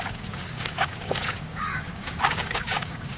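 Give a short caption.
A wet sand-cement lump crumbled by hand, grit and crumbs pattering and plopping into a tub of water in irregular small splashes.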